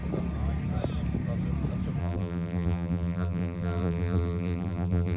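Two people talking in conversation over a loud, steady low rumble.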